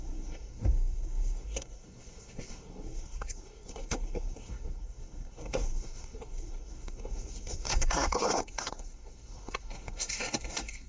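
Ford Escape V6 engine running at a low idle, heard as a low rumble inside the cabin, with handling clicks and a loud jangling clatter, like keys, about seven and a half seconds in and a shorter one near the end.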